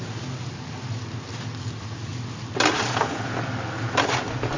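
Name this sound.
utensils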